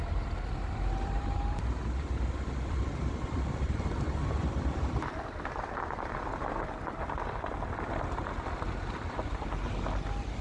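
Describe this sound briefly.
Renault Master van motorhome driving, with a steady deep engine and road rumble.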